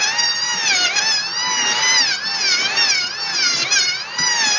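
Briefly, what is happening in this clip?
Maktec electric hand planer shaving a log, its motor and cutter whine wavering up and down in pitch as the blades bite into the wood and ease off.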